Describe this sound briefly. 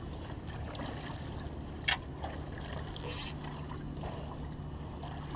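Wind rumbling on the microphone over choppy bay water, with a faint steady low hum.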